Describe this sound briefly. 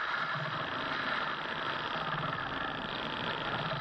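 A steady hum with slow low pulsing.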